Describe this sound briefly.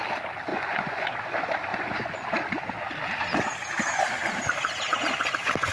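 Water and mud sloshing and splashing as a pair of bullocks drag a wooden levelling board through a flooded paddy field, with a steady wash of sound broken by many small splashes and clicks.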